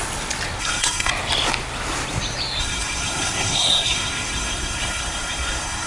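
A fishing rod and reel being cast and retrieved, with one sharp click about a second in and faint steady ticking from the reel. A bird chirps a few times.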